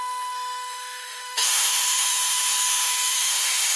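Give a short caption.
Milling machine cutting an 8 mm keyway into a 35 mm steel shaft. Three stretches of steady cutting noise start and stop abruptly.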